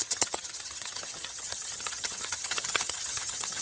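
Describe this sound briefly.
10,000-volt DC plasma discharge arcing between concentric copper rings, pushed around the ring gap by a ring magnet's field.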